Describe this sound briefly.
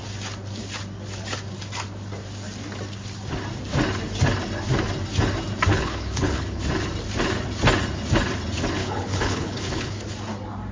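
Gloved hands kneading a thick, oily çiğ köfte paste of bulgur, isot pepper and spices in a large metal bowl.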